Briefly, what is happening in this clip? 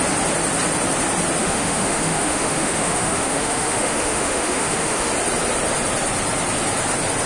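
Multi-head computerized embroidery machine running, a loud, dense, steady mechanical noise.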